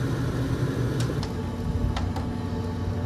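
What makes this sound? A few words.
blower fan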